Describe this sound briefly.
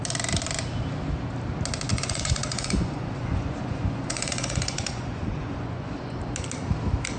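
Ratchet clicking as a piston ring compressor is tightened around a piston.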